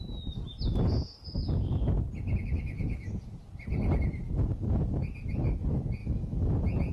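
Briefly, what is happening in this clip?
Birds chirping and calling.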